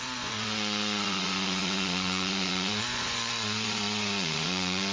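Small handheld power tool, a grinder-type motor, running with a steady whine. Its pitch sags twice, about three seconds in and again about a second and a half later, as it is pressed into the work.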